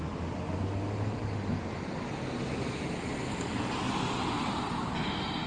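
Road traffic going by: a steady rush of passing cars that swells a little about one and a half seconds in.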